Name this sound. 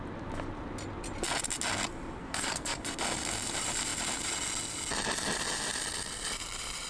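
welder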